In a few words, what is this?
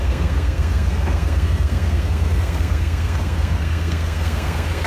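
boat engine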